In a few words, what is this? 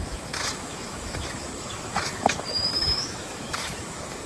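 bird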